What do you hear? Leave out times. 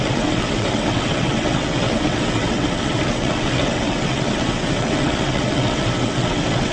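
Large inline multi-cylinder stationary diesel engine running steadily at an even speed, loud and dense with mechanical clatter.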